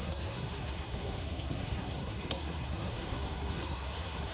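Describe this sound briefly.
Birds calling.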